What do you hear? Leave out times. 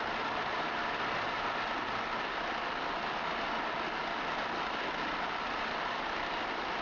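Industrial meat bowl cutter running: a steady machine whir with a faint hum as the rotating bowl and blades chop meat.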